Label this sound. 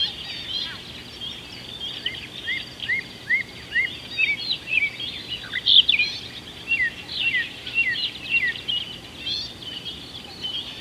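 birds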